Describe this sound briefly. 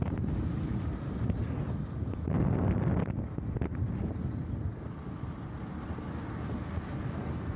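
Wind buffeting the microphone on a moving motorcycle, surging and easing in gusts, over the motorcycle's engine and road noise.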